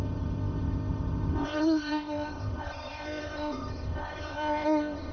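Ship's horn sounding three short blasts of the same steady pitch over a steady low rumble.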